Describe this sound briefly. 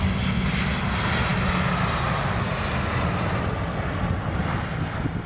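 Airbus A319-114's twin CFM56 jet engines during a landing.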